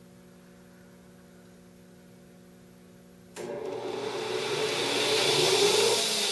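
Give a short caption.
A steady low hum.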